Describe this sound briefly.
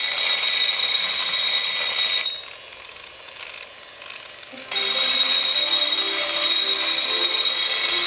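Variable-speed angle grinder with a diamond cup wheel grinding down the edge of set concrete: a steady high whine over a rough grinding hiss.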